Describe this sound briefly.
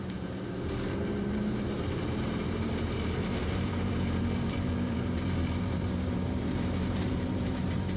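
Scania OmniCity single-deck bus heard from inside the saloon while moving.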